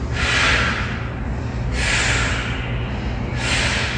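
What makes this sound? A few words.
breathing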